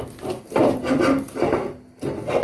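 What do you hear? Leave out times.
Hands kneading moist arepa dough of precooked white corn flour in a ceramic bowl.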